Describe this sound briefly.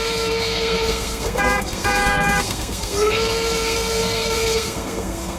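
Steam-train whistle sound from the toy train: a long whistle blast with steam hissing, two short toots.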